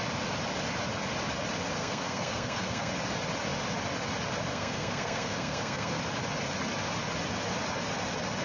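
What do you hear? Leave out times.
Pumped water gushing out of large outlet pipes and crashing into a stream, a steady churning rush of foaming water.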